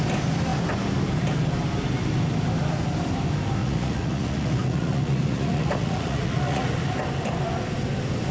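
2003 Toyota Ist's four-cylinder VVT-i engine idling with a steady low hum, with a few light clicks, the sharpest near the end.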